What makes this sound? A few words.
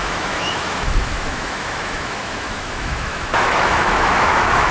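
outdoor ambience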